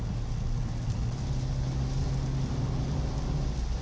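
Car engine and tyre noise heard inside the cabin while driving at highway speed on a wet road: a steady low hum under the hiss of the tyres on water.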